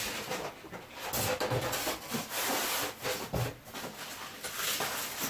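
Hands handling packaging and parts from a 3D-printer kit box: rustling with irregular light knocks, the sharpest about one and a half seconds in.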